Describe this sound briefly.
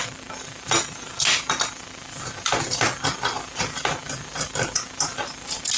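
Irregular light clicks and small knocks of plastic and metal parts being handled as a Canon iR2016/iR2018 copier fuser unit is taken apart by hand.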